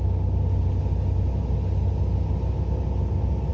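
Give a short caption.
Steady low rumble of a vehicle travelling at motorway speed, heard from inside: engine and road drone with a faint steady whine and tyre noise on the wet road surface.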